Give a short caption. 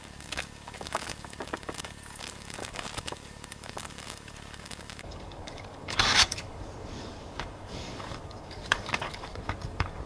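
Small plastic clicks and rustling as square illuminated push buttons are handled and pressed into a laser-cut acrylic panel.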